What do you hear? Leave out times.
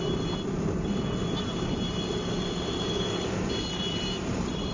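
Steady road traffic noise heard from a vehicle moving among motorcycles on a town street: a constant engine hum under a rushing noise.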